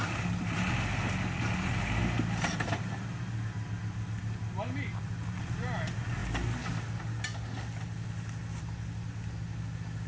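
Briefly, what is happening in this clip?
Jeep engine idling steadily while the Jeep sits on rocks.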